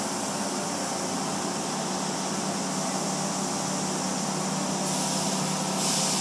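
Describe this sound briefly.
Automatic car wash heard from inside the car: a steady hiss of water spray and wash machinery.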